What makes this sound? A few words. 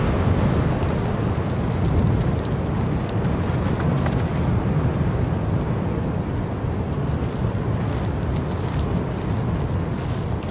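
car engine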